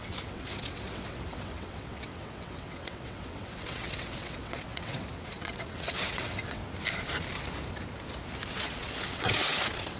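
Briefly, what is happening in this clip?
Wooden-frame bushcraft bucksaw cutting through a log in quick, regular back-and-forth strokes.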